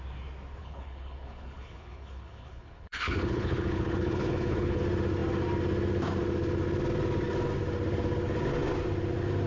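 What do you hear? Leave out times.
A KTM RC sport bike's single-cylinder engine.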